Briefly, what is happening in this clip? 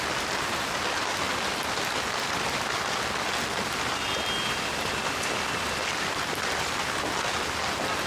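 Steady rain falling, an even hiss of drops on the pavement.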